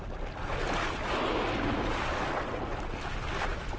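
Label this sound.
water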